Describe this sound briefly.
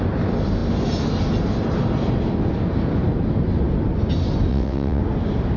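Freight train rolling on the rails with a steady loud rumble and wheel noise.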